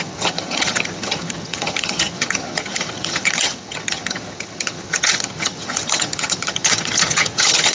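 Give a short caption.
Clear plastic packaging bag crinkling and crackling as it is handled and a printed card is slid in, in irregular bursts.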